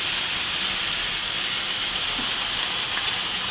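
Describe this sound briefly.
Raw chicken pieces sizzling in hot oil in a wok with garlic, onion and ginger.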